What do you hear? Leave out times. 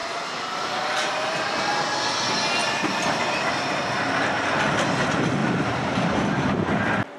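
Blackpool Bombardier Flexity 2 tram moving off and passing close by on the street rails, its motors giving a rising whine over the rumble of the wheels.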